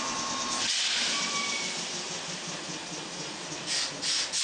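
A 113 series electric train standing at the platform gives short bursts of compressed-air hiss as it readies to depart. There is one loud burst about a second in and several more in quick succession near the end, over a steady hiss from the idling train.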